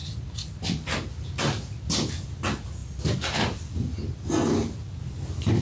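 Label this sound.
footsteps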